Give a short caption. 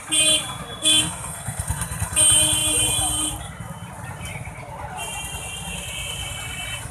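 Roadside traffic.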